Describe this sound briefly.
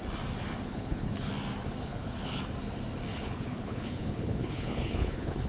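Steady low drone of a passing river cargo barge's engine, with a constant high-pitched insect buzz over it.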